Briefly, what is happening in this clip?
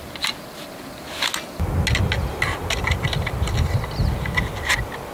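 Hands handling .25-calibre air rifle pellets and the rifle's action: a string of small sharp metallic clicks and rubbing.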